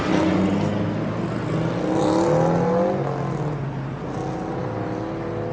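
Cars passing on a road, their engine notes rising and falling as each goes by, over a steady low hum.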